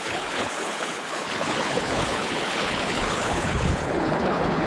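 Rushing river water and wind buffeting the microphone, a dense steady wash with low rumbles, slowly growing louder as the canoe nears a line of whitewater over a shallow ledge.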